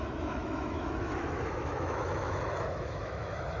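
Airliner passing close by on its way to or from the airport runway, its engine roar swelling to a peak a little past halfway through and then starting to ease off.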